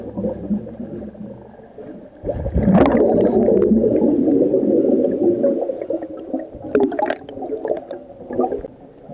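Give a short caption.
Underwater bubbling and gurgling of a diver's exhaled breathing gas, heard through an underwater microphone.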